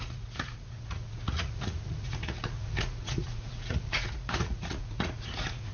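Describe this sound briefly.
A tarot deck being shuffled by hand: a run of quick, irregular card clicks and slaps over a steady low hum.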